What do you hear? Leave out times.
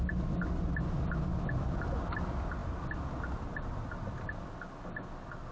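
Car interior road and engine rumble picked up by a dash cam microphone.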